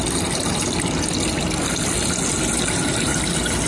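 Water from a refrigerator door dispenser running steadily into a stainless steel shaker bottle.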